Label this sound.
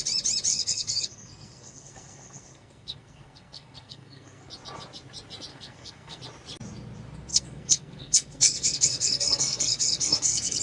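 sunbird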